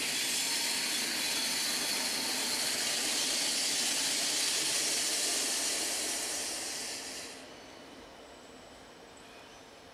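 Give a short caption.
RegioJet passenger coaches, hauled by a class 1142 electric locomotive, rolling slowly through the station trackwork.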